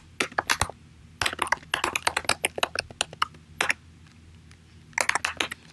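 Typing on a computer keyboard: quick runs of key clicks in short bursts, with a pause of about a second past the middle.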